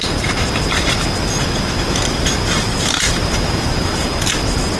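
Brittle, 80-year-old paper cone of a Pathe Model R loudspeaker crackling as gloved hands flex and handle it: a few sharp crackles, the loudest a quick double one about three seconds in.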